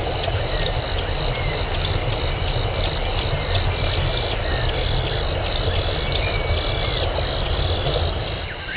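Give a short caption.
Rice-field ambience: insects trilling steadily in high, continuous tones.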